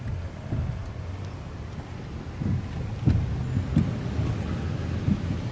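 Road and traffic noise heard from inside a moving taxi: a steady low rumble with a few low thumps in the second half.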